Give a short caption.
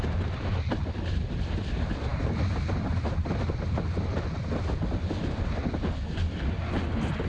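Steady wind buffeting on a helmet-mounted action camera's microphone, a deep continuous rumble, with water rushing and slapping under a windsurf board sailing through chop.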